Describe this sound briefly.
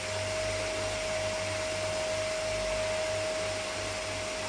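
Canister vacuum cleaner running steadily, a rushing noise with a constant high motor whine.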